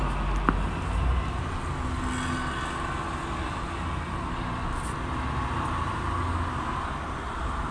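Steady low background rumble of urban surroundings, with a single faint click under half a second in.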